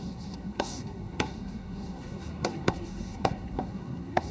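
Chalk writing numbers on a chalkboard: irregular sharp taps and short scratches as each digit and stroke is made, over a faint steady low hum.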